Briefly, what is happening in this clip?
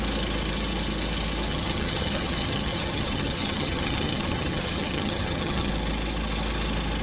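Mercedes-Benz Unimog diesel engines running as the trucks drive off-road.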